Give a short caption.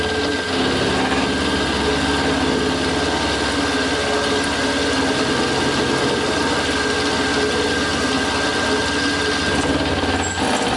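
Benchtop mini milling machine, a PM-25MV clone, cutting an aluminium block with an end mill: a steady motor whine over the rough cutting noise.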